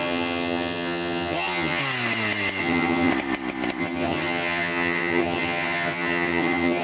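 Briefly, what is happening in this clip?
Husqvarna chainsaw running at full throttle, cutting repeatedly through a square wooden beam.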